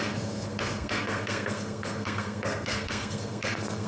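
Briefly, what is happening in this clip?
Writing on a board.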